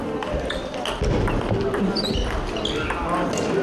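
Table tennis ball clicking off bats and the table in irregular strikes, with a heavier thump about a second in. Voices murmur in the background of the hall.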